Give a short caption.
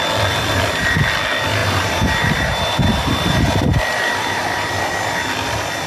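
Dyson V7 Animal cordless stick vacuum running with its small power head brush over carpeted stairs.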